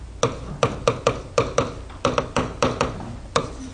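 Stylus pen tapping and clicking against the glass of an interactive touchscreen display while writing by hand: a quick, uneven run of about fourteen sharp taps.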